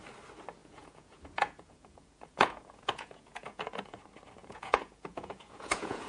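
Irregular light clicks and ticks of a thin plastic stonework liner being pressed and fed around the pegs of a model viaduct kit's plastic side walls.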